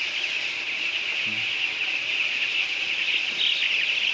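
A huge flock of young broiler chickens peeping all at once: a dense, unbroken chorus of high cheeps.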